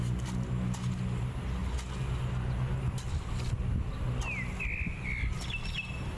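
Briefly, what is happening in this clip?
A loud, steady low rumble.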